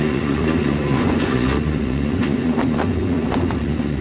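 A steady low engine drone with a faint hiss, broken by a few sharp clicks about halfway through.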